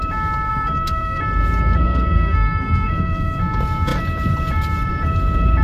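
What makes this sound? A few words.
ambulance siren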